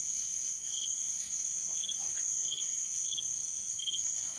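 Night insects such as crickets calling: a steady high-pitched trill, with a second, lower chirp repeating about once a second. A few faint clicks are mixed in.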